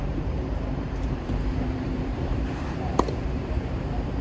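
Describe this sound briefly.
Tennis ball being hit and bouncing on the court.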